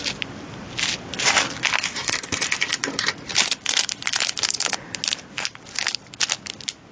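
Small clear plastic bags of jewellery findings being handled and crumpled in the hands: irregular crisp crinkling and crackling that dies away near the end.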